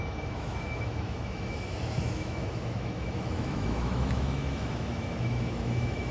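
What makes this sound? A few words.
engine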